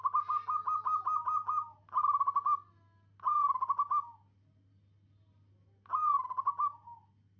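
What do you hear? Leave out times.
Zebra dove (perkutut) cooing.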